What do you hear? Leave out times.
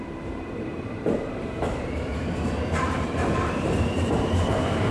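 A JR West 223 series 2500 electric train, two units coupled, pulling away.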